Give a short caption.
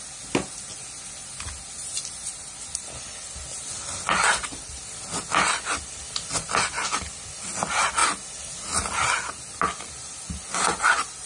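Kitchen knife slicing tomatoes on a bamboo cutting board.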